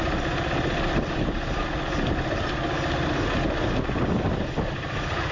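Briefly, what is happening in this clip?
A vehicle's engine running steadily while driving slowly along a street, with continuous road noise.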